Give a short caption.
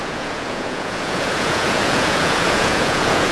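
Steady rush of a small mountain creek cascading over rocks.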